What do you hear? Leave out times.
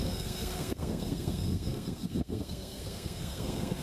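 Strong wind buffeting the microphone, with the thin, steady high whine of a small multirotor drone's motors and propellers hovering, its pitch wavering slightly.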